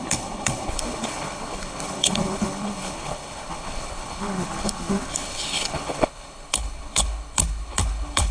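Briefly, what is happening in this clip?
A hammer driving a tent peg.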